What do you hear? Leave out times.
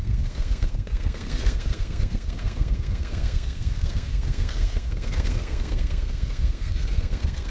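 Mountain bike riding fast down a dirt singletrack, heard from a camera on the rider: heavy wind rumble on the microphone over the steady noise of tyres rolling through leaf-covered dirt, with frequent knocks and rattles as the bike jolts over bumps.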